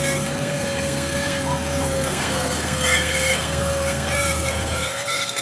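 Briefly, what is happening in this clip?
Power tool running with a steady, slightly wavering whine over a rasping grinding noise, as when metal is being ground or cut.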